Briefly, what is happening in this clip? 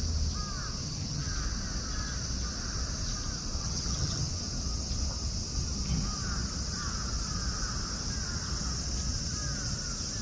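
Steady high-pitched insect drone with a continuous run of short repeated chirping calls.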